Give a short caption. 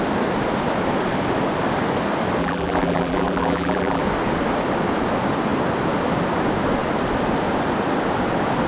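Steady rush of a fast-flowing river over rocks, white water running without a break.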